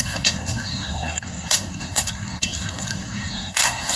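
Metal spoon clinking against a stainless-steel bowl while beating eggs: a few sharp, separate clinks, the loudest a little before two seconds in and near the end.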